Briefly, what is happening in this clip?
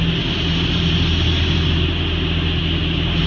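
Touchless car wash heard from inside the car: a steady low hum of machinery.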